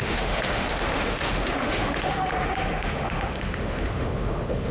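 Indistinct voices in a large sports hall, with scattered, irregular sharp taps.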